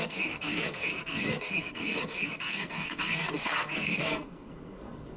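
A small Victorinox knife blade stroked rapidly back and forth on a water-lubricated 1000-grit diamond sharpening plate: a rhythmic rasping of about three strokes a second that stops near the end. The strokes are raising a burr along one side of the edge.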